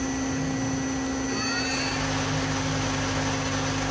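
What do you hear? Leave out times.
2000 Mazak SQT-200 CNC lathe running a cycle: a steady machine hum.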